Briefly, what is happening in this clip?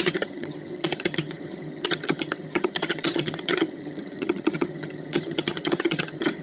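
Steady fast typing on a custom mechanical keyboard with lubricated Cherry MX Red linear switches, white blank keycaps and a clear acrylic case. It makes a dense stream of key clacks with a few short pauses.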